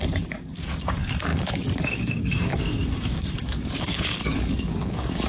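Gloved hand working loose potting soil: scattered soft crackles, rustles and small clicks over a faint low background rumble.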